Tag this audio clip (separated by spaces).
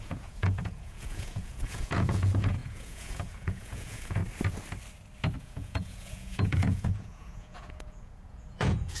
glass field-recording fall jars